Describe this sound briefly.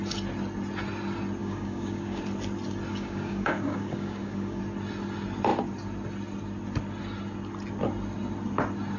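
Knife cutting and scoring raw chicken on a cutting board: wet squishing of the meat and scattered sharp knocks of the blade against the board, over a steady low hum in the background.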